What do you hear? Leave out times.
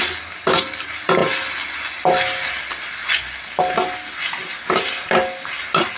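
Metal spatula scraping and tapping against a wok as a spice paste fries in oil, with a steady sizzle underneath.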